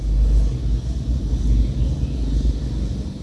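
A low, steady background rumble.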